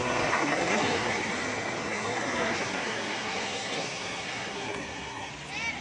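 Steady noise of road traffic on a wet road, with voices in the background.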